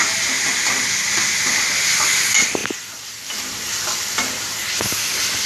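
Chopped tomatoes sizzling in hot oil and ghee in a steel kadai over a high flame, being stirred so that they soften. A steel ladle scrapes and clinks against the pan a few times, loudest about halfway through, and the sizzle eases a little after that.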